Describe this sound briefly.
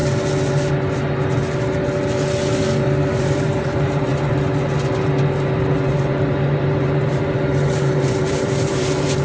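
Industrial microwave batch oven running.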